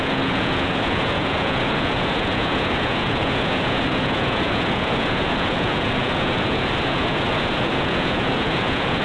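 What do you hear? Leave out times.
Loud, steady rush of wind and propeller wash over a small camera on a Parkzone Radian electric glider under power, with the motor's faint steady hum underneath.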